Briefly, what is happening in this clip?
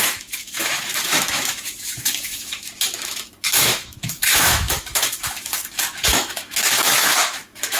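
Clear plastic stretch wrap being torn and pulled off a cardboard box by hand, crinkling and tearing in irregular bursts with short pauses between them.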